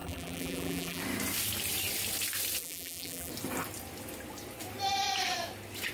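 Water running from a hose into a plastic bucket, with mugfuls scooped out and splashed while a bull is washed. About five seconds in, a goat bleats once.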